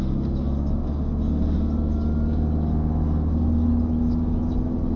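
Car running at a steady road speed, heard from inside the cabin: a low engine hum with tyre and road noise.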